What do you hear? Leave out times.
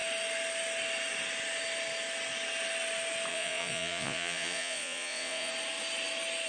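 HomeRight Command Max HVLP paint sprayer running as it sprays: a steady turbine whine with rushing air, its pitch dipping briefly several times.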